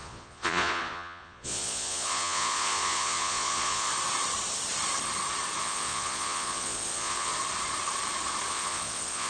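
Airless paint spray gun spraying the wall: a steady loud hiss from the tip that starts abruptly about one and a half seconds in and eases off near the end, with a faint tone inside it that drops out a few times. A sharp knock about half a second in, just before the spray starts.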